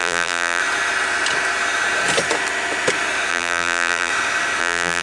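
Steady fan noise of a small plug-in heater blowing inside a car, with a few light clicks.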